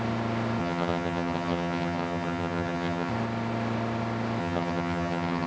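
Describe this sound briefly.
Circular sawmill running steadily between cuts: the power engine and the belt-driven saw turning at an even speed with no log in the blade.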